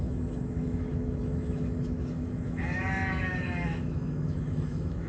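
A goat bleating once about three seconds in, a wavering call lasting about a second, over a steady low hum.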